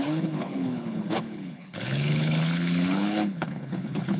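SUV engine revving hard on a dirt obstacle course, its pitch rising and falling in repeated surges as the throttle is worked, with a sharp knock about a third of the way in.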